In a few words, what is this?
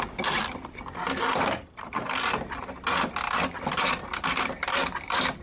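ratchet spanner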